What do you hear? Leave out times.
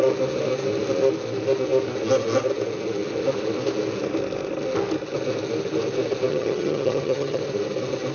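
MakerBot Cupcake CNC 3D printer running a print: its stepper motors whir in several shifting tones as the build platform and head move.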